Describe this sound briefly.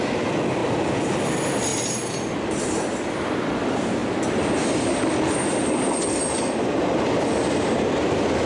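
Canadian National double-stack intermodal container train's well cars rolling past: a steady loud rumble of steel wheels on rail with clacking over the rail joints. Several brief high wheel squeals come and go.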